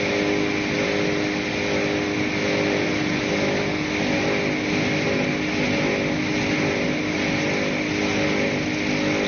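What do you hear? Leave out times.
Twin-shaft copper wire shredder running steadily, its counter-rotating hooked cutters turning and chewing scrap wire, over a constant motor and gearbox hum.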